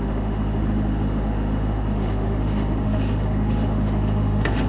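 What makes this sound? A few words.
engine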